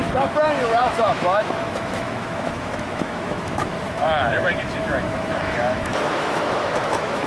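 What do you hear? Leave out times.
Outdoor field ambience: indistinct voices of boys and a coach talking at a distance.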